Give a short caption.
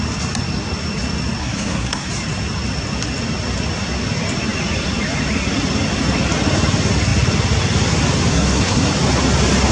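Steady outdoor background rumble and hiss, with a few faint clicks.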